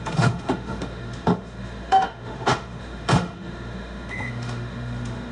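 Several knocks and clunks of dishes or a door, then a short keypad beep about four seconds in, after which a microwave oven starts running with a steady hum.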